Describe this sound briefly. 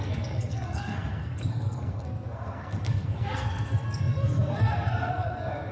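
Live sound of an indoor futsal game in a large hall: players shouting and calling to each other, with the ball being kicked and knocking on the court, echoing in the arena.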